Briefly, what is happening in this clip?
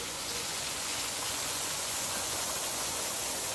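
Many fountain jets spraying up and splashing back into a pool: a steady rush of falling water.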